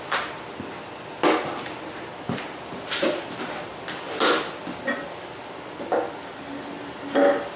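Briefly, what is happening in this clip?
Irregular knocks and clunks of beekeeping gear being handled: the wooden shipping box of a bee package and a bee brush being moved and set down. There are about ten knocks.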